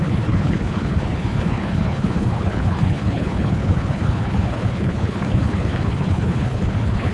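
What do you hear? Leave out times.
Fountain jets spraying and splashing into a lake: a steady rushing hiss of falling water, with a steady low rumble underneath.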